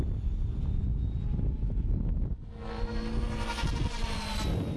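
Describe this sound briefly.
Compass Atom 500 electric RC helicopter, with a Kontronik Minipyro brushless motor, making a high-speed pass.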